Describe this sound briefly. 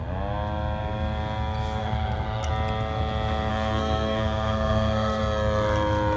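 The 52cc Turnigy two-stroke gas engine and propeller of a giant-scale RC Piper Super Cub running in flight, a steady droning buzz.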